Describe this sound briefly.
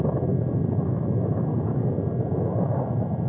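Rocket engine noise at liftoff: a steady low rumble that fades slowly.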